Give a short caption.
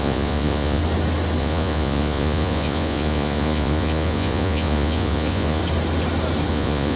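Steady in-flight noise inside a Boeing 737 flight deck.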